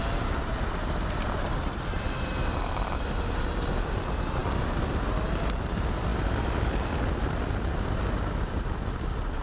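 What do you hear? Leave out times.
Electric racing kart at speed, heard on board: heavy wind and road rumble, with the electric motor's faint whine rising and falling in pitch as the kart accelerates and slows.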